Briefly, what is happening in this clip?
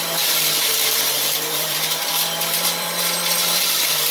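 Electric centrifugal juicer running, its motor hum dipping in pitch each time grapes are pushed down the chute.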